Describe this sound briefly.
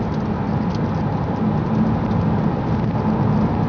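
Steady engine and road noise inside a car's cabin while driving in the rain.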